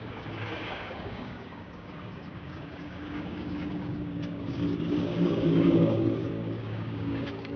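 A motor running with a steady hum, swelling to its loudest about five to six seconds in and then easing off.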